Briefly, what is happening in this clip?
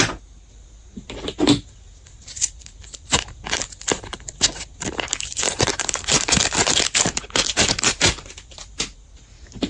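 Blue glossy slime being squished and stretched by hand, making sticky clicks and pops.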